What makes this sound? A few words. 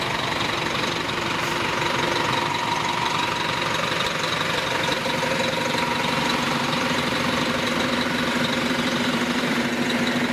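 bus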